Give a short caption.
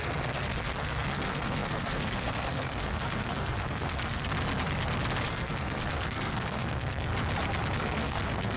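Vintage Landini tractor engine running steadily under load while pulling a plough, its exhaust beating in a fast, even pulse.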